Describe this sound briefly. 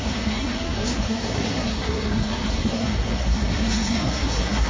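A double-stack intermodal freight train's loaded container well cars rolling past: a steady rumble of steel wheels on the rails, with clickety-clack from the wheels.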